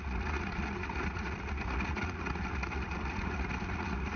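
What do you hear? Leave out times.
Onboard sound of a 360 sprint car's V8 engine running at a steady, even pitch, heard from a camera mounted on the car, with other sprint cars' engines mixed in.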